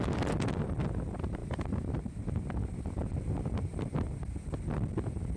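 Strong wind buffeting the microphone over the rush of waves breaking on a sandy beach, loudest in the first second.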